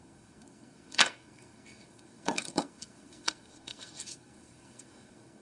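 Sharp snip of scissors cutting the fly-tying thread, the loudest sound, about a second in. It is followed by a quick cluster of lighter clicks and knocks and a few fainter ticks as tools are handled.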